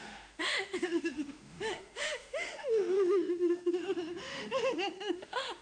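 A person laughing in short bouts, with one long wavering vocal sound about three seconds in.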